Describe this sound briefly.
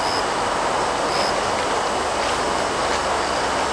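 Forest ambience: a steady rushing hiss of leaves or distant water.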